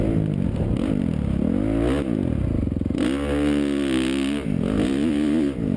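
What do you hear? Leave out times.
Motocross bike engine revving hard and dropping back over and over as it is ridden around a dirt track.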